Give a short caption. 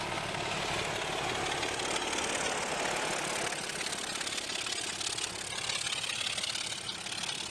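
Class 24 diesel locomotive working hard as it pulls a passenger train away, its Sulzer six-cylinder engine note growing louder as it approaches and passes.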